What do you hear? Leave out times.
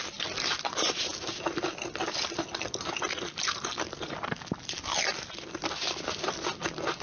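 Close-miked eating: crunchy bites and chewing of a sesame-crusted bun topped with a crisp biscuit, in irregular crunches throughout.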